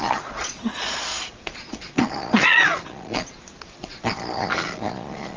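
A dog and a Siamese cat play-fighting: low growling, a short high cry about halfway through, and a few soft knocks.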